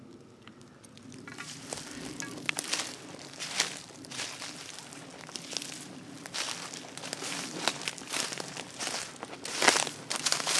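Footsteps crunching through dry leaf litter and pine needles, starting about one and a half seconds in, with the loudest crunches near the end.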